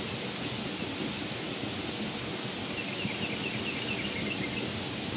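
Steady rushing of a fast-flowing river below a small waterfall, an even hiss with no breaks. A short run of faint, quick high chirps comes in a little past halfway.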